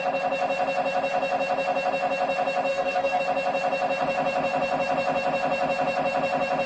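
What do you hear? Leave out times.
Siemens Symphony Maestro Class 1.5 T MRI scanner running a scan sequence: its gradient coils pulse in a fast, even rhythm, giving a loud buzzing drone with steady pitched tones.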